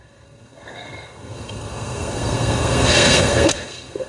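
A golf ball struck by a 60-degree wedge: one sharp, crisp click of the clubface on the ball near the end. Before it comes a rush of noise that builds for about two seconds.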